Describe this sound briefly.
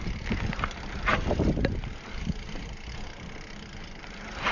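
Wind buffeting the camera microphone over the tyre noise and rattle of a Specialized Fuse hardtail mountain bike riding down a dirt singletrack, with frequent short knocks and clatters as it rolls over bumps.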